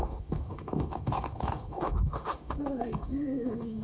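A horse walking on straw-covered dirt: a run of dull hoof steps and rustles through the first half, thinning out after about two and a half seconds.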